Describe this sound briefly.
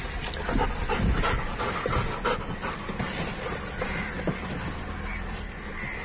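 Labrador retriever panting, with scattered small knocks and rustles.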